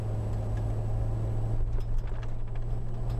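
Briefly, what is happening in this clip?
Car engine and road noise heard from inside the moving car, a steady low hum. The engine note drops a couple of times early on, eases off for a while.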